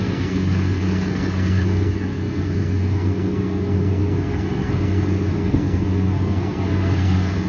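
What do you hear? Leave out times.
Kubota DC70 combine harvester's diesel engine running at steady working speed as it cuts ripe rice: a constant low drone.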